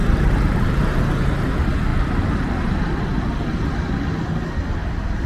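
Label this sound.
street ambience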